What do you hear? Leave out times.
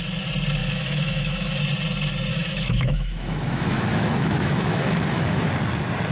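A steady mechanical whine made of several held tones.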